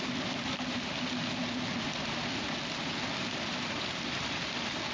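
Pea-sized hail pelting a wet concrete driveway: a steady, dense hiss of countless small impacts with scattered sharper ticks.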